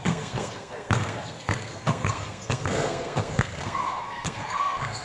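Basketball bouncing on a hard court floor during play: a string of irregular thuds, with players' voices calling out between them.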